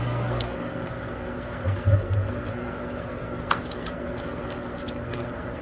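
Silicone spatula scraping a soft cottage-cheese casserole mixture out of a bowl into a glass baking dish: quiet scrapes, soft knocks and scattered light clicks, over a faint steady hum.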